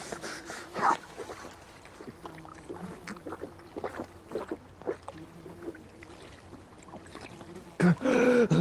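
A person lying face down and drinking straight from a muddy puddle, lapping and slurping the water with small splashes and gulps. About eight seconds in comes a loud, voiced gasp for breath, lasting about a second.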